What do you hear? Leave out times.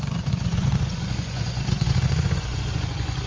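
Vintage motorcycle engines running close by: a fast, loud, low exhaust beat that continues steadily.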